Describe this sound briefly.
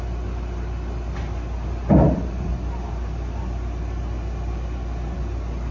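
Steady low rumble.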